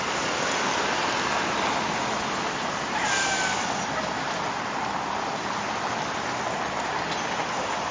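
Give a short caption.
City traffic on a wet road.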